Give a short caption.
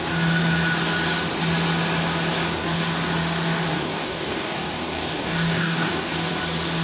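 Alucenter Nuovo 4016 vertical CNC machine running: its milling spindle and dust extraction give a steady rushing noise with a thin high whine.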